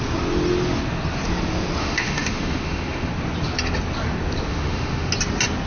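Several short clinks and scrapes of a metal fork and spoon against a stainless steel compartment tray, the loudest near the end, over a steady low background hum.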